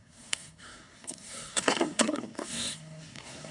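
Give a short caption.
Light handling noises of plastic tubing and fittings.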